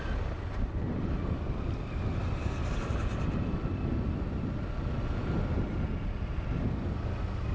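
Kawasaki Versys-X 300's parallel-twin engine running steadily while riding on a dirt track, under a constant low rumble of wind and road noise.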